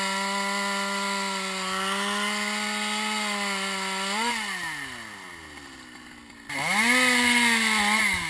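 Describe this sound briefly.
Chainsaw cutting pine at full throttle in three long runs, dropping back to idle between them. The engine pitch dips and climbs again several times during the cuts.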